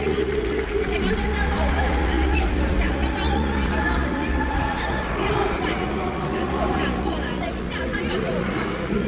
Taipei - anti–nuclear
anti–nuclear power, in front of the Plaza, Broadcast sound and traffic noise, Sony PCM D50 + Soundman OKM II